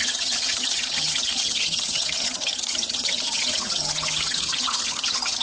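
Melted ghee poured in a thin, steady stream from a pouch into a cheenachatti (a deep kadai), making a steady hiss as it bubbles and foams in the pan.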